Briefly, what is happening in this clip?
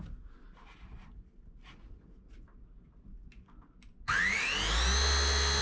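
Battery-powered ProPress tool crimping a copper slip coupling onto pipe. Light clicks and knocks come as the jaw is fitted over the fitting.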